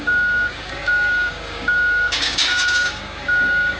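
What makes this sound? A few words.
reversing alarm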